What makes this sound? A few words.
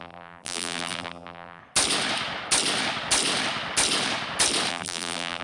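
rifle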